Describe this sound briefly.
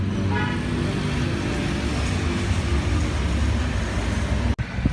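Steady low rumble of outdoor road traffic.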